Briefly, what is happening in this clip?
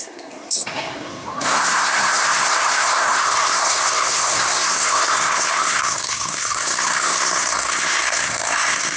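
A few sharp metal clicks and knocks as a steel sprocket is fitted onto a small wheel hub.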